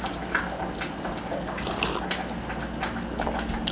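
Steady low kitchen hum with a faint hiss, and a few light clicks of a coffee mug and cutlery at the table.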